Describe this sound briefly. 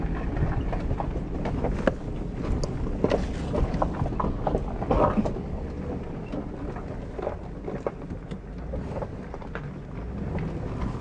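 Jeep Grand Cherokee WJ crawling over a rocky dirt trail, heard from inside the cabin: a steady low engine and drivetrain rumble with frequent knocks and rattles from the body and suspension as the tyres go over rocks and ruts.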